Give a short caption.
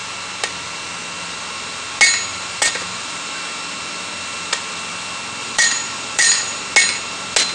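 Hand hammer striking a hot steel spearhead on an anvil: a few scattered blows.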